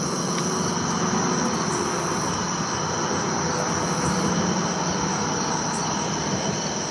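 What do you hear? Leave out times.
A steady chorus of night insects chirping at several high pitches.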